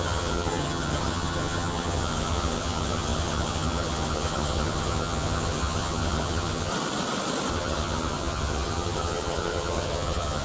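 Handheld gas torch flame burning with a steady rushing roar as it chars wooden fence boards. Deep low tones sound for the first two seconds.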